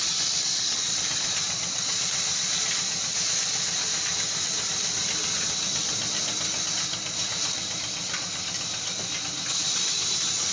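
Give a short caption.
Diesel-driven band saw mill cutting through a log, a steady high-pitched hiss of the blade in the wood.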